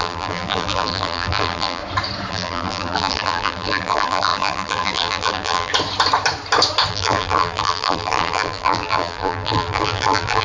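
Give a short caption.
Thick gram-flour (besan) dhokla batter being mixed by hand in a glass bowl.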